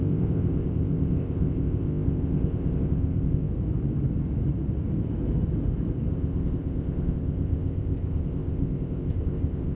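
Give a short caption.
Passenger aircraft cabin noise on approach for landing: a steady, loud low rumble of engines and airflow, with a constant hum running through it.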